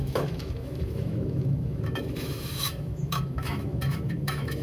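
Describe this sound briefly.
Plastering trowel scraping and tapping on wet cement, a string of short scrapes and clinks, over a steady low hum.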